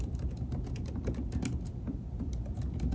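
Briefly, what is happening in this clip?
Typing on a computer keyboard: quick, irregular key clicks throughout, over a steady low room hum.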